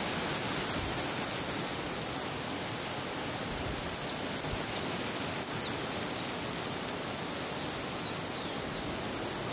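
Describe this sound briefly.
Marsh-field ambience: a steady high-pitched insect drone over an even background hiss.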